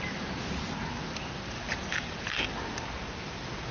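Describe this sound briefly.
Woodland outdoor ambience with a few faint, short bird chirps.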